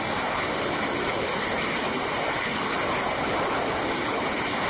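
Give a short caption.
Rocket engine of a Masten vertical-takeoff, vertical-landing test vehicle firing steadily in a hover: a continuous, even rushing noise.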